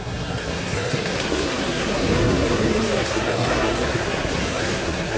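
Gulf surf washing and breaking against the rocks of a jetty, with wind buffeting the microphone; the wash swells a little about two seconds in.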